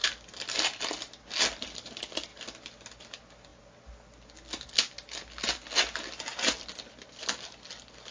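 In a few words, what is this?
card pack wrapper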